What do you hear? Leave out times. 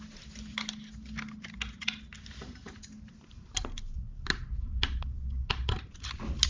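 Scattered light metal clicks and ticks of hands turning the threaded turnbuckle and tightening its lock nuts on a belt-drive garage door opener's steel rail, over a faint steady hum.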